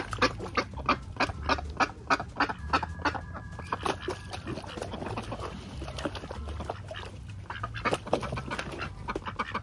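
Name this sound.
duck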